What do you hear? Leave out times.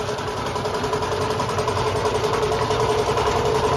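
Belt-driven single-piston air compressor with a 1.5 hp electric motor running, a rapid steady pulsing under a steady tone. It grows gradually louder.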